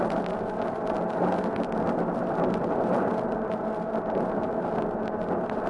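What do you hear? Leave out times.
London tram No. 1768 running, a steady hum over a constant rumble, played back from a 1950 acetate disc with continuous crackle and clicks of surface noise.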